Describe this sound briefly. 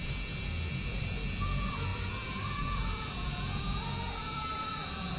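Electric tattoo machine running with a steady buzz while the needle puts red ink into the skin of a wrist.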